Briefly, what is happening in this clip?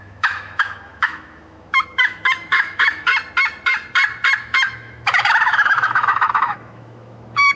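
Woodhaven Ninja Tube turkey tube call blown to imitate a wild turkey. It opens with spaced, sharp single notes.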